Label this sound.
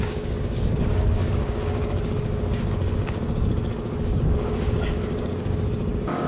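engine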